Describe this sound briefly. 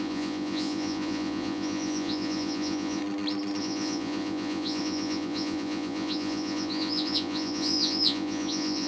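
Baby chicks peeping.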